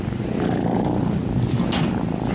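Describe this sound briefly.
Kitten purring steadily, close by.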